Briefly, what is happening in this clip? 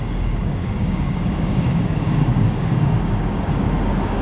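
South Western Railway diesel multiple unit pulling into the platform alongside.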